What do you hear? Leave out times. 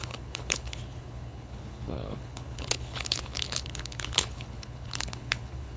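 Crinkly blind-bag packet being torn open and crumpled by hand to get a small vinyl figure out, with irregular sharp crinkles and rips throughout.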